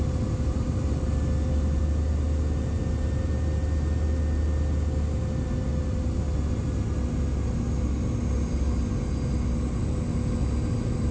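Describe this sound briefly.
A Boeing 717's rear-mounted Rolls-Royce BR715 turbofans heard from inside the cabin on approach.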